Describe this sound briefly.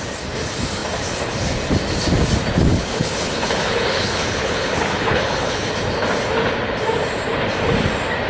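Freight train cars loaded with containers rolling past close by: a steady rumble and rattle of steel wheels on the rails, with clicking over the rail joints and a high wheel squeal on the curve.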